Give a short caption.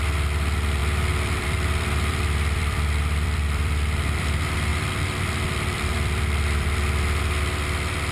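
Piper Cub's engine and propeller drone, heard inside the small cabin, running steadily at climb power after take-off, with a strong low hum under wind noise.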